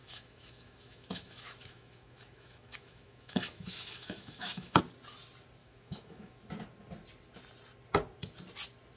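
Sewing scissors snipping excess fabric from around a stitched cloth pad: irregular snips and clicks, with a denser run about three and a half seconds in. The scissors are then put down on the cutting mat, and a few sharp clicks and rustles follow near the end as the fabric pad is handled.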